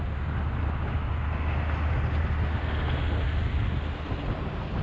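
Wind buffeting an action camera's microphone on a moving bicycle: a steady rushing noise with a heavy low rumble.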